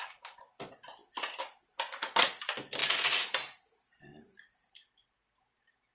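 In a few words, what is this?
plastic packaging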